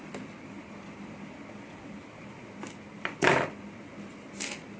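Handling noise from the parts of an airliner scale model being moved about on a tabletop: a few light clicks and one louder, brief knock about three and a half seconds in, over a steady low hum.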